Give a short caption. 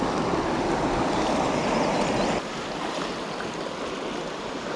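Rushing river riffle.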